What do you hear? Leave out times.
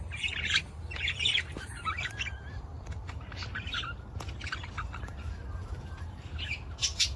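Budgerigars chirping and chattering in short, busy bursts.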